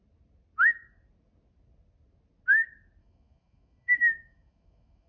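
A person whistling with the lips at a dog: four short whistled notes, well spaced. The first three each swoop quickly upward and the last is a level, slightly falling double note.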